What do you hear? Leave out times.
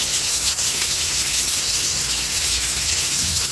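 Steady rainstorm: rain falling with a constant high hiss, dotted throughout with many fine ticks of individual drops.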